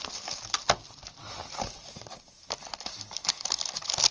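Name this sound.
foil wrapper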